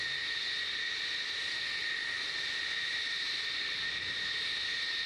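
F-111's Pratt & Whitney TF30 turbofan engines running steadily on the ground: a loud, constant high-pitched whine over a rushing hiss.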